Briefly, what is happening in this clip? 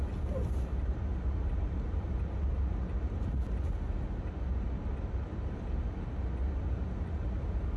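Steady low rumble of a car heard from inside its cabin, with no distinct events.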